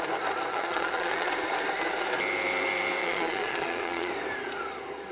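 Jug blender of a BQ 3-in-1 kitchen machine running, grinding walnuts, garlic and herbs with water into a smooth walnut sauce. The motor's pitch sinks a little in the second half, and the blender stops right at the end.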